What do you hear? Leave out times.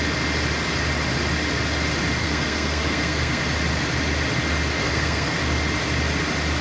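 A diesel express train standing at a platform with its engines idling: a steady low, pulsing drone with a constant whine above it.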